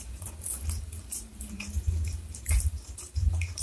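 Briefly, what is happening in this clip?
Close-miked eating of flat noodles and beef meatballs in spicy soup: wet chewing with many sharp clicks and taps, including the fork in the bowl.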